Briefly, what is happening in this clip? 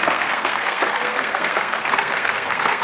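Audience applauding steadily, many hands clapping at once in an even, unbroken patter.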